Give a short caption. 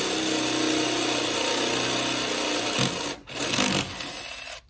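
Cordless drill with a 3/8-inch bit boring through the metal side wall of a school bus, opening out a pilot hole.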